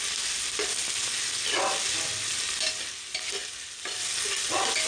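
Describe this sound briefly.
Sliced onions sizzling in hot oil in an aluminium pressure cooker as they are fried toward brown. A metal spoon stirs them, scraping and clicking against the pot now and then.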